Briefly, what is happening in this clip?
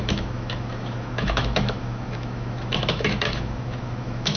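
Computer keyboard being typed, faint keystrokes coming in several short bursts with pauses between, over a low steady hum.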